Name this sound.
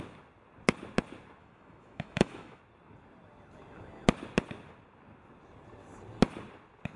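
fireworks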